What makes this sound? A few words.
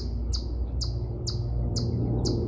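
animal chirp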